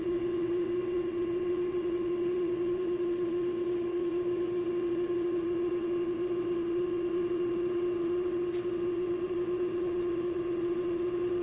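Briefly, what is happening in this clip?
Oshkosh HET 8x8 heavy wrecker running its winch to reel in cable: a loud, steady whine over the running engine.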